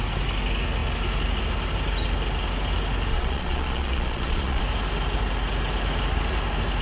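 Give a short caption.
Steady outdoor rumble of road traffic.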